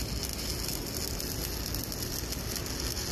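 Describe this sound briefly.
Shielded metal arc (stick) welding arc from an E7018 electrode burning steadily through a fast cover pass on a horizontal groove weld. The pass is laid quickly to fill underfill along the weld's edge.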